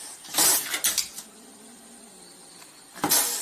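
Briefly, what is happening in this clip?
Kitten hissing and spitting in several short, sharp bursts at a dog.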